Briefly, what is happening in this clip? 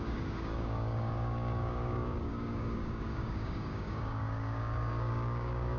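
Honda XR250 Tornado's single-cylinder four-stroke engine, ridden hard at track pace: its pitch climbs under acceleration and drops off again several times as the rider shifts and brakes for corners.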